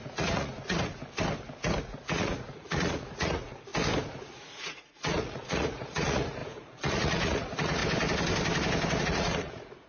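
Gunfire from an automatic firearm shot at random: quick single shots, about two or three a second, then a continuous automatic burst of about two and a half seconds that stops, its echo dying away.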